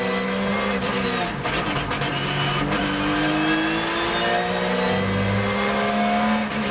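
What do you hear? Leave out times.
Porsche 911 GT3 R flat-six race engine heard from inside the cockpit: the note falls as it brakes and downshifts.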